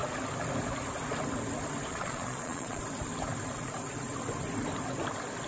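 Steady rushing of river water, with an even high hiss over it; it cuts in just after the start and cuts off abruptly near the end.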